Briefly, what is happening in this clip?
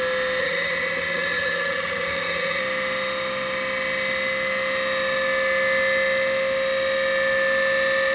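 A small coil-driven pulse motor running steadily, its rotor disc spinning among six drive coils. It makes an even electric hum with a higher whine layered over it, and the pitch creeps slightly upward as it runs.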